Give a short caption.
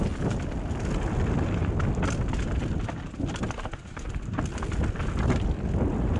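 Enduro mountain bike running without its chain, descending a rough rocky dirt trail: tyres rumbling and crunching over stones and roots, with a constant clatter of sharp knocks and rattles from the bike.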